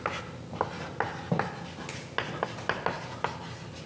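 Chalk writing on a blackboard: about ten sharp, irregularly spaced taps and short scrapes as a sentence is written out.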